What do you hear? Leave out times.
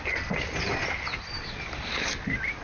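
Springer spaniel puppies vocalizing in play.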